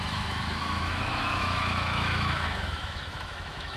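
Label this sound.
motorcycle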